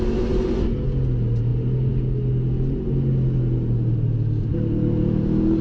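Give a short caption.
2005 Subaru Impreza WRX STI's turbocharged flat-four engine under hard track driving, heard from inside the cabin. The engine note climbs in pitch through each gear and drops at each change, with one dip and recovery for braking and accelerating out of a corner. A hiss of wind and road noise comes and goes over it.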